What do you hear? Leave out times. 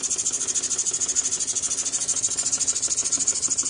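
Steady hissing from a Mamod live steam vertical-boiler model locomotive under steam, its boiler raising pressure.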